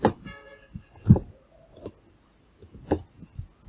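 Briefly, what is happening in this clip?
Computer mouse clicking.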